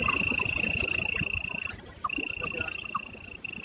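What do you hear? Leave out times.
Outdoor chorus of calling insects and frogs.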